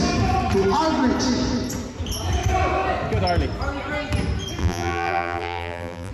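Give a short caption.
A basketball bouncing on a hardwood gym floor, with voices shouting and calling out, echoing in a large hall.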